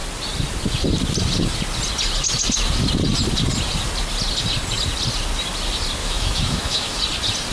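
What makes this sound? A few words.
songbird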